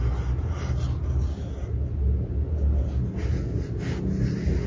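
Pencil scratching faintly on paper in a series of short strokes as the curly outline of a lion's mane is drawn.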